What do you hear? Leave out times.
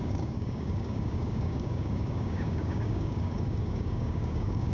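A pack of motorcycles, cruisers among them, idling together at a crawl: a loud, steady low engine rumble with no revving.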